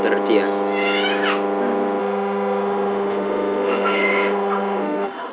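Washing machine's electric motor humming steadily on mains power, then cutting off suddenly about four and a half seconds in. Two short high chirps sound over the hum.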